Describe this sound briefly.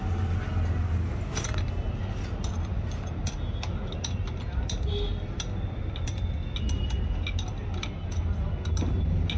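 Irregular metallic clinks and taps of steel tools as a flywheel puller is worked onto a Yamaha R15's magneto rotor with a spanner and bar, over a steady low hum.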